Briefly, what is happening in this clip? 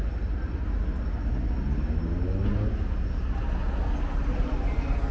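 Steady city traffic rumble.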